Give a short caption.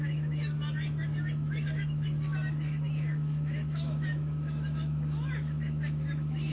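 Tour boat's motor running with a steady low drone, under a busy stream of quick high chirps.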